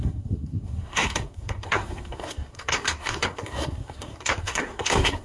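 An old house window being worked loose and lifted out of its stucco wall opening: a series of separate knocks, scrapes and rattles of the frame against the opening, about one every half second to second.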